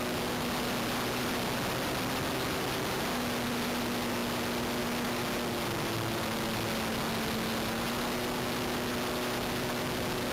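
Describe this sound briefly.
Electric motor and propeller of an E-flite Apprentice RC trainer plane, recorded by a camera on the plane, under loud, heavy wind rush. The motor's steady pitch steps up and down a few times as the throttle changes.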